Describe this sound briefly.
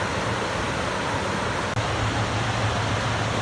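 Steady rush of whitewater tumbling over the rock rapids below a low dam.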